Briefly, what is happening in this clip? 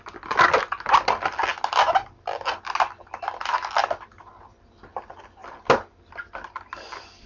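Latex twisting balloon squeaking and rubbing against itself as it is twisted and tied by hand, in loud irregular bursts with short pauses between.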